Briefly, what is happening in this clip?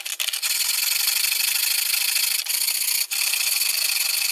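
Hand brush scrubbing the rusted steel blade of a WW1 Mannlicher M1895 ersatz bayonet in a shallow bath of liquid, scraping off rust.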